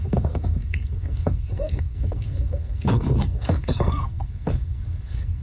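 Tortoiseshell mother cat licking her newborn kittens clean: faint, wet, irregular tongue clicks and smacks, thickest about three seconds in.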